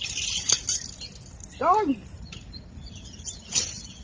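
Two short bursts of hissing, rustling noise, the first ending in a sharp click, with a man's drawn-out 'ah' between them.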